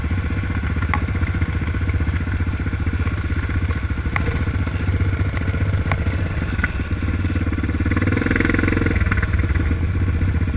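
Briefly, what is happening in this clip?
Yamaha Raptor 700 ATV's single-cylinder four-stroke engine running steadily under way on a dirt trail.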